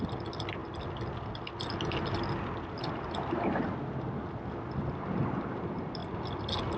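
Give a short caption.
Riding noise from a bicycle.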